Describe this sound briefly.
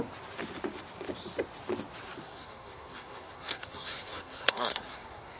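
Paper towel rubbing over the wet painted door panel where the mirror mounts, in short irregular wiping strokes.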